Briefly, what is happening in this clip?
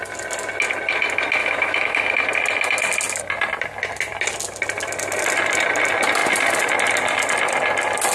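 Glass marbles rolling and clattering in a stream down a wavy groove carved into a wooden board.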